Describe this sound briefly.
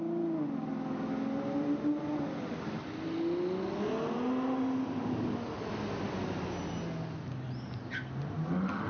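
Ferrari FF's V12 accelerating hard away, its exhaust note climbing and dropping back again and again with the gear changes.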